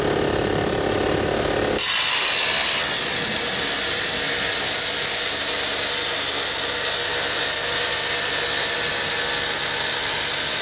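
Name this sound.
rock drill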